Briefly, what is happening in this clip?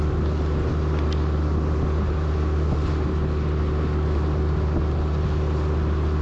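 Outboard motor of an inflatable boat under way.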